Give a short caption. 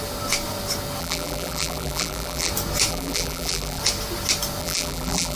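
Scissors snipping hair.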